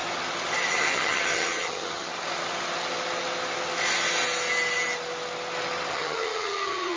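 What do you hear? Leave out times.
Small angle grinder with a cutoff wheel spinning up and running at a steady whine.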